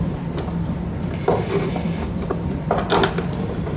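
A few sharp clicks and light knocks as a screwdriver turns a screw into the plastic casing of an overlock sewing machine. The loudest come about one and a half seconds in and just before the end.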